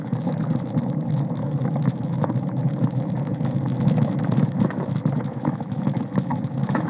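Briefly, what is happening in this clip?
Mountain bike rolling over a rough dirt trail.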